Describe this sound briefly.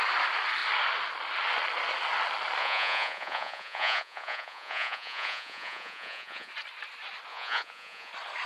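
Skis scraping and sliding over firm snow on a steep descent.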